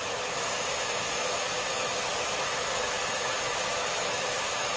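Handheld hair dryer running steadily: an even rush of blown air with a faint, constant motor whine.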